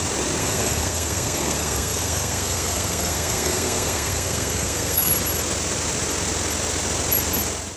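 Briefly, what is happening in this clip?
A motorbike riding a rough track, with a low engine hum under the ride.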